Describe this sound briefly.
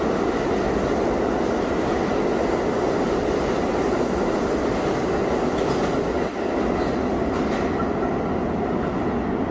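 NYC subway R62A train on the 1 line pulling out of the station.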